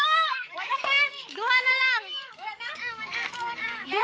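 Children's voices talking and calling out in high pitch, several at once.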